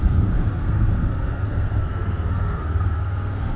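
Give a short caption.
Wind rumbling on an outdoor camera microphone: a steady low rumble that rises and falls a little.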